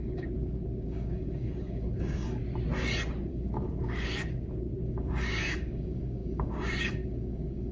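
Soft pastel stick stroked across paper: a series of scratchy rubbing strokes, about one a second from about two seconds in, over a steady low room hum.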